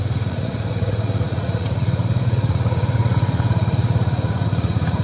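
A small engine running steadily with a fast, even pulse, swelling a little in the middle.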